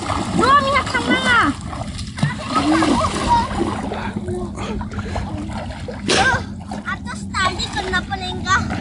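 Water splashing and sloshing as children wade and paddle their hands in shallow river water, with one sharper splash about five and a half seconds in. Short high-pitched calls from the children come through over the water.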